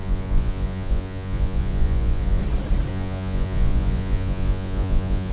Soundscapes > Urban
Quinzano Verona Distant amb2
The distant rumble of Verona, Italy, recorded from the heights of Quinzano hills in the afternoon of the january 1st. Low roar of the city, a few, very distant sounds from neighbours, construction site, dogs, some firecrackers. Wide AB omni stereo, recorded with 2 x EM272 Micbooster microphones & Tascam FR-AV2